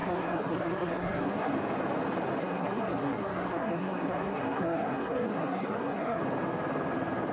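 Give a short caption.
Helicopter noise: inside the cabin of an AS350B Squirrel in flight, its single Turbomeca Arriel turbine and rotor make a steady whine and drone.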